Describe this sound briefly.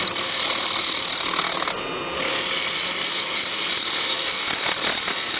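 Gouge cutting the outside wall of a spalted beech bowl spinning on a wood lathe, a steady hiss of shavings coming off in a clean-up cut. The cut runs in several long passes with brief breaks between them.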